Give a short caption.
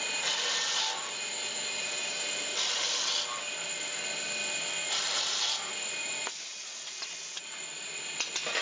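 Automatic brake lining drilling machine drilling holes in curved drum brake linings.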